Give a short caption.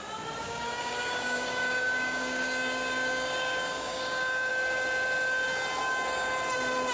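Electric hand planer cutting a pine slab.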